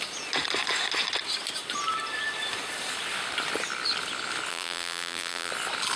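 Mountain gorilla chewing and crunching a green plant stalk at close range: scattered crisp cracks and snaps, the loudest about one and a half seconds in, with rustling vegetation. A faint bird call or two in the background.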